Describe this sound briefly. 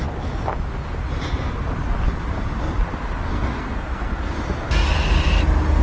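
Mercedes-Benz E 300 de plug-in diesel hybrid saloon pulling away from the kerb and driving off, its engine note rising and falling as it accelerates, over a steady rumble.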